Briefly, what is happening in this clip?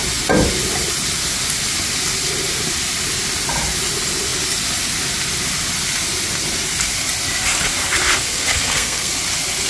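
Strips of poblano chile sizzling steadily in a little hot oil in a stainless steel skillet.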